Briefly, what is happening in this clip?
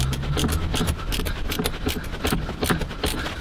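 Torque wrench ratchet clicking in quick, irregular runs as the bolt of a bush installation sleeve tool is wound in, pressing a new rear axle bush home.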